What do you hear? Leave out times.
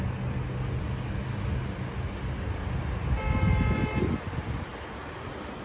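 Street traffic: a vehicle engine runs with a steady low hum.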